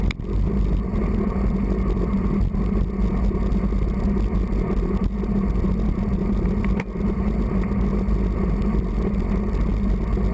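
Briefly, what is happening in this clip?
Steady, loud wind rumble on the microphone of a handlebar-mounted action camera on a road bike at race speed, mixed with road-bike tyre noise on the asphalt.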